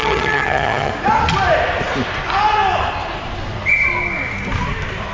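Ice hockey rink during a stoppage: players' and coaches' calls echo around the hall. There is a sharp knock of a stick or puck about one and a half seconds in, and a short high whistle lasts about a second past the middle.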